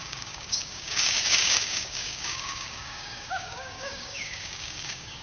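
Thin plastic bag crinkling as a young macaque pulls and chews at it, loudest for about a second near the start. A few faint short chirps come in the middle.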